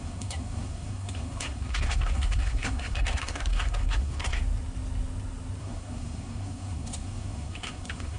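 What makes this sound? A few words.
computer keyboard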